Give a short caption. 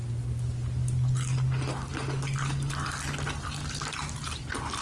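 Close-miked eating: wet chewing, lip smacks and mouth clicks from someone eating grilled barbecue chicken thigh.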